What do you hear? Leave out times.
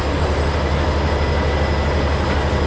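A 1996 MCA Marathon high-deck coach with a Detroit Diesel Series 60 14-litre six-cylinder turbo diesel, driving, heard from inside the passenger cabin.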